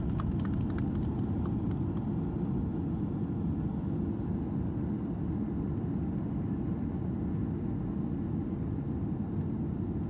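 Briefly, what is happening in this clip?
Airliner cabin noise during the landing rollout: a loud, steady low rumble of the engines and the wheels running on the runway.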